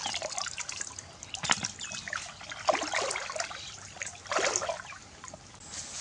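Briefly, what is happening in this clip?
Water splashing and sloshing as people wade in a shallow stream and grope through it by hand, catching snails; irregular splashes and trickles.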